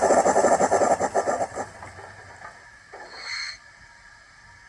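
Recorded steam-engine chuffing from the Zimo sound decoder in an OO gauge Hornby D16/3 model locomotive: quick, evenly spaced chuffs that die away after about two seconds. A brief high hiss follows a little past the middle.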